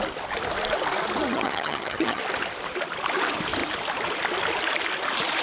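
Fast river current rushing and gurgling close to the microphone, a steady churning water noise.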